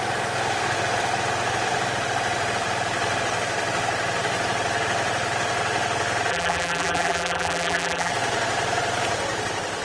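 Small vehicle engine idling steadily, easing off slightly near the end.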